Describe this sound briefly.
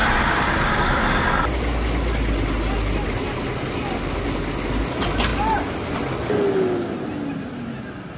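Vehicle engines running with road noise, heard in a few short clips that cut abruptly from one to the next.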